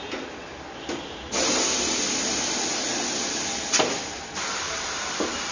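Compressed air hissing at a tyre-changing machine, starting suddenly about one and a half seconds in. A sharp click comes about three and a half seconds in, and the hiss then carries on a little quieter.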